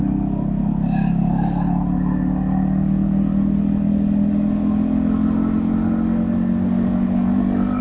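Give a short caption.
Yamaha XSR155's 155 cc single-cylinder engine running under way at cruising speed, heard from the rider's helmet.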